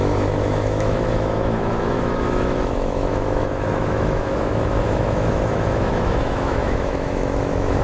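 Motorcycle engine running hard at road speed as the bike accelerates, a steady drone with wind rushing over the microphone.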